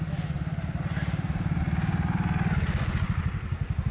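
A road vehicle's engine running with a rapid, even low pulse, growing louder over the first two and a half seconds and then easing off.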